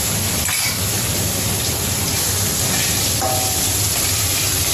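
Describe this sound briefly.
Turmeric-coated fish pieces frying in hot oil in an aluminium kadai, a steady sizzle.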